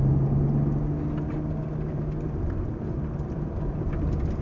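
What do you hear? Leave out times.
Ferrari F430's V8 engine running under the cabin, heard from inside the car at a steady pace.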